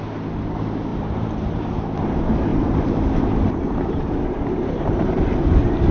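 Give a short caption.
Outboard engines of center-console boats running at speed, a steady engine hum mixed with the rush of spray off the hull and wind on the microphone.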